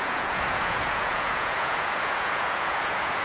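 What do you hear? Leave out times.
Heavy rain pouring steadily on foliage, grass and a wooden deck, with scattered sharp taps of nearby drops.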